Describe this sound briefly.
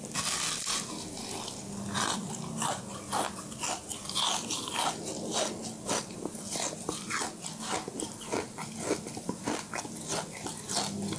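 Crunchy frozen food being bitten and chewed close to the microphone.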